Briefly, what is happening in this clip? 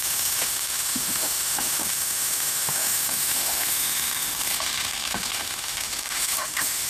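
Egg, hash-brown patty and sausage sizzling in hot oil in a nonstick frying pan. A few clicks and knocks come first.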